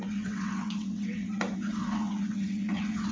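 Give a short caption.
Wooden spatula turning chunks of potato, cauliflower and peas through a bubbling masala gravy in a non-stick kadai.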